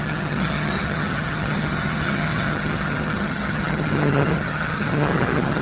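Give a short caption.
Motors and propellers of an SK450KK2 quadcopter, picked up by a camera mounted on the frame: a steady buzzing whine with several pitches held together.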